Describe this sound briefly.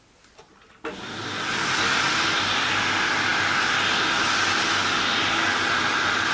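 Lathe running with a slit plastic-pipe lap, charged with lapping compound, spinning inside a miniature steam locomotive cylinder bore.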